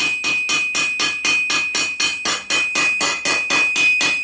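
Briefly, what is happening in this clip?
A hammer planishing a steel vambrace on the flat face of an anvil, smoothing the metal.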